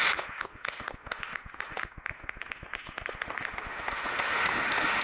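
Applause from a small group: sharp individual claps stand out at first, then the clapping thickens into a denser round and fades out near the end.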